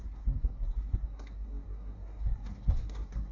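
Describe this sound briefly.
Typing on a computer keyboard: irregular keystroke clicks.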